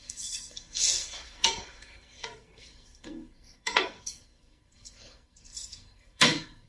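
Metal kitchen tongs clicking and tapping against a frying pan while slices of bread are turned: a few sharp separate clicks spread over several seconds, the loudest near the end, with some short scrapes.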